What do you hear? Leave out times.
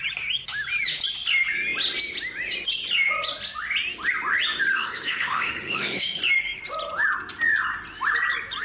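Several white-rumped shamas singing at once: a loud, dense tangle of overlapping whistled phrases and fast chattering notes, with no pause.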